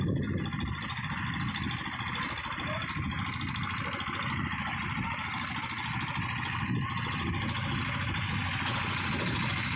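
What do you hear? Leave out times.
A fishing boat's engine running steadily, a constant even drone.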